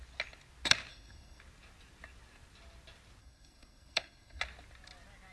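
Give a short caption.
Rattan practice swords striking shields and armour in sword-and-shield sparring.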